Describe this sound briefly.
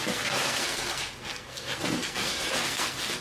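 Plastic mailing bags and polythene packaging crinkling and rustling as they are pulled open and clothes are drawn out, in an irregular run of crackles.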